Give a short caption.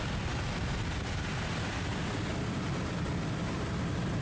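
Cars accelerating hard side by side at speed, engines pulling up through the revs under heavy wind and road noise.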